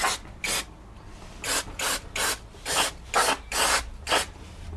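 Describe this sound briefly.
Aerosol can of brake cleaner hissing as it is sprayed onto a car's bare rear drum brake backplate.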